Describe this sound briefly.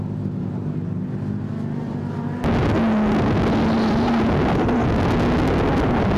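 Drift cars' engines revving hard and held high while the tyres squeal and skid through smoky slides, with several cars sliding in tandem. The loudness jumps up and down several times, and the engine pitch climbs and falls between slides.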